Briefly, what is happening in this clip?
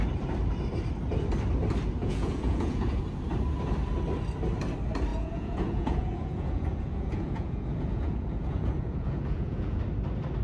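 New York City Subway L train running along the track, a steady rumble with a quick run of rail clacks. Thin whines come and go.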